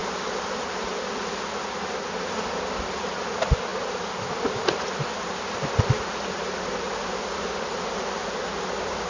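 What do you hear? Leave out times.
Honeybee colony buzzing in an opened hive, a steady hum.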